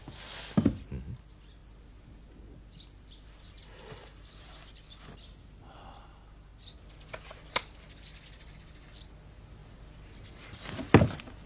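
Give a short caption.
Footsteps on a steep wooden ladder.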